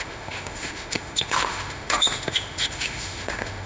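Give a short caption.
Pickleball paddles and a plastic ball in a rally: a series of sharp pops of paddle hits and bounces, about five strong ones at irregular intervals.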